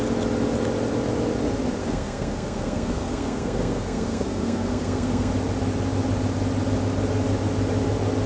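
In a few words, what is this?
bus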